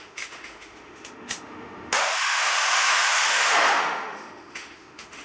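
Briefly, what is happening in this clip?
Glock 19 pistol fitted with an auto sear, firing full-auto bursts at a cyclic rate of about 1,200 rounds a minute, with the shots running together in the range's echo.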